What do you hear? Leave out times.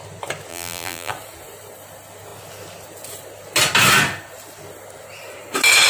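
Stainless steel lid and wok clanking as the lid is handled and set on the wok: a few sharp metal clanks.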